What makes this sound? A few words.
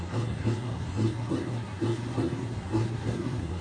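truck engine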